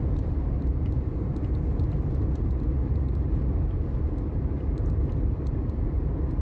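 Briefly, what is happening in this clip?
Steady low rumble of a car driving along a highway, heard from inside the cabin: tyre and engine noise.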